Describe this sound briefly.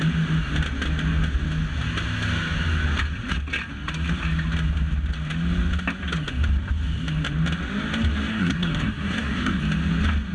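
Banger racing car's engine heard from inside the stripped cabin, its revs rising and falling again and again under hard driving.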